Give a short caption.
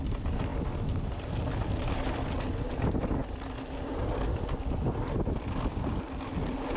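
Wind rushing over an action camera's microphone during a fast mountain-bike descent, with the bike rattling and clattering over rough trail throughout.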